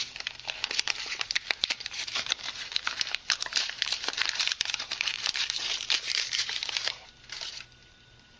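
Brown paper wrapping on a packet of rifle cartridges being torn open and crumpled by hand, a dense crackling rustle with sharp crinkles that dies down about six and a half seconds in.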